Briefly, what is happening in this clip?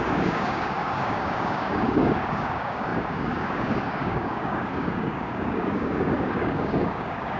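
Boeing 757's twin jet engines heard from the ground as it passes low on landing approach, a steady rushing noise with gusts of wind buffeting the microphone.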